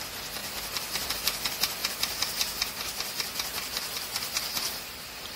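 Colored pencil scratching on sketchbook paper in quick short shading strokes, about five a second, busiest through the middle of the stretch. The sound is faint.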